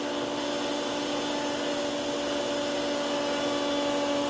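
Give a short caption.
Table-mounted router with a spiral bit running at full speed with a steady whine while a workpiece is fed into it for a stopped rabbet cut.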